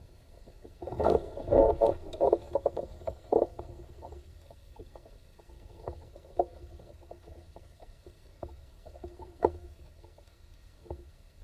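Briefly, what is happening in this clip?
Fishing kayak under way: its hull and gear knock and rattle.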